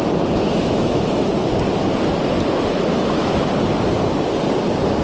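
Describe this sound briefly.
Rough sea surf breaking and washing over shore rocks in a steady, continuous rush, with wind rumbling on the microphone.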